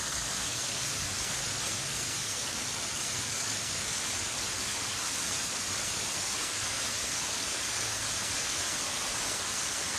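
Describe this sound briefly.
Water from a man-made waterfall pouring down stepped stone and brick into a pool, a steady splashing rush that never lets up.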